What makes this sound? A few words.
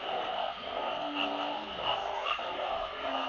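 frogs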